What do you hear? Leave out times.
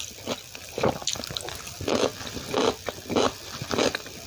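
Close-miked chewing and biting of hand-eaten rice and vegetable curry, a dense, irregular run of wet mouth clicks and small crunches.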